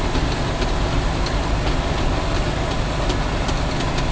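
Semi truck's diesel engine running steadily as the truck rolls slowly, heard from inside the cab as a low, even rumble, with faint scattered ticks over it.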